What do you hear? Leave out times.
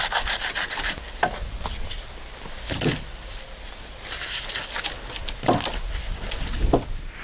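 Knife cutting into a raw whole lamb carcass on a wooden table: repeated short scraping and rubbing strokes, with a few sharper knocks.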